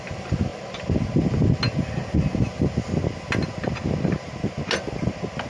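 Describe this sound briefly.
A 15/16 wrench turning a nut on a bolt of a steel lawn-tractor hitch bracket: irregular metal clicks and clinks as the nut is snugged down.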